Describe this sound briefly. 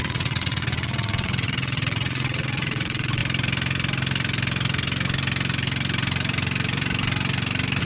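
Small outrigger fishing boat's engine running at a steady cruising speed, with water and wind rushing past the hull.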